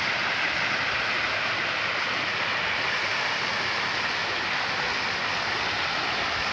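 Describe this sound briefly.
Steady rush of falling water from an artificial rock waterfall feeding a pond.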